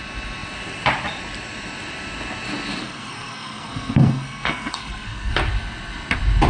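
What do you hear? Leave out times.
Glass jars and spoons being handled on a table while the jars are filled: scattered clinks and knocks.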